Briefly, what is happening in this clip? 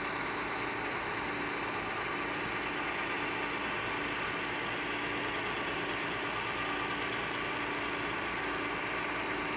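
Fire truck engine running steadily with a constant hum.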